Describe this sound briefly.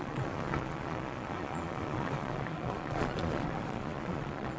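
Car cabin noise while driving slowly: a steady rumble of engine and tyres on the road, with a few sharp clicks or knocks.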